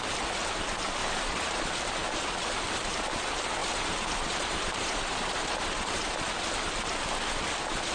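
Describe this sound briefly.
Steady rain on window glass, a dense, even patter of drops that does not let up.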